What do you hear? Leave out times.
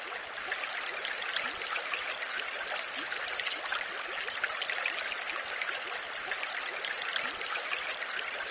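Aquarium bubbling: a steady stream of air bubbles in water, with many small quick blips over a constant watery hiss.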